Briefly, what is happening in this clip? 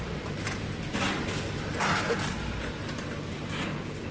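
Multihead combination weigher running on a line of small plastic medical parts.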